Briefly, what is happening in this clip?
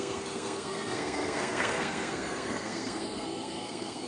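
Handheld gas torch burning with a steady rushing hiss as its flame is played over cinnamon-dusted slices on a grill grate.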